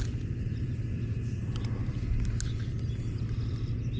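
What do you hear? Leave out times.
A cast with a spinning rod and reel.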